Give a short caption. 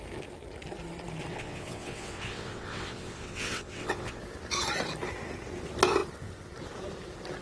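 Metal ladle stirring and scraping potato-and-eggplant curry in a steel kadai, with a sharp clink of metal on metal now and then. Under it the curry sizzles steadily as it simmers in the juice the eggplants have released.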